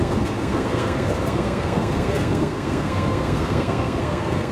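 JR 211 series electric train running along the line: a steady rumble of wheels on the rails, with a few faint clicks.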